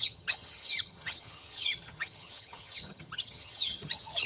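Baby long-tailed macaque crying: about six shrill, high-pitched screams in quick succession, each rising and then falling in pitch.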